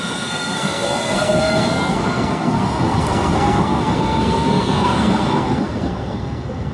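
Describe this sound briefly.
RET Alstom Citadis low-floor tram passing close by on its rails.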